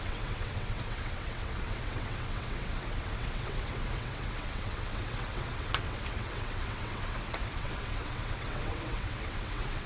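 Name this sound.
rain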